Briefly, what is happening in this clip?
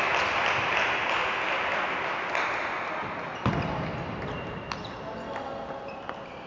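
Table tennis balls clicking off paddles and the table in scattered, sharp knocks, over a steady din of voices and play from other tables echoing through a large sports hall.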